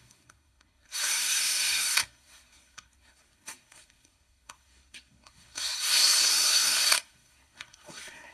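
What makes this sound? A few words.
cordless drill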